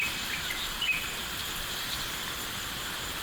新興橋, 紹雅產業道路 Daren Township - On the bridge
On the bridge, Bird sound, Stream sound
Binaural recordings, Sony PCM D100+ Soundman OKM II